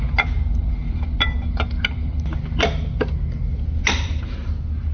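Scattered light metal clicks and clinks as a camshaft timing tool is fitted to the cams of a Mercedes-AMG M156 V8 and the cams are turned until the tool seats. One sharper clack comes about four seconds in.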